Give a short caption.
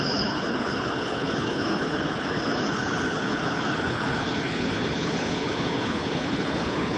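Daegu Metro Line 2 subway train running at speed through a tunnel: a steady rumble of wheels on rail and traction motors.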